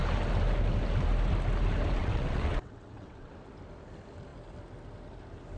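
A fishing boat underway at sea: steady engine rumble mixed with wind and rushing water. About three seconds in it cuts off suddenly, leaving a much quieter, steady background.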